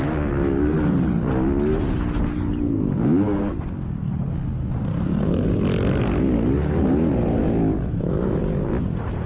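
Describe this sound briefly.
Dirt bike engine revving hard as it is ridden round a motocross track, its pitch climbing and dropping again and again through shifts and corners.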